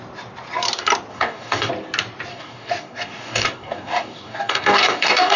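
Metal clicks and taps of small hand tools on a Predator 4000 generator's carburetor as a fuel fitting is tightened back up. The clicks come scattered at first, then in a quick dense run near the end.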